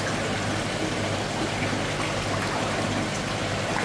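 Steady rush and splash of water running in koi holding tanks.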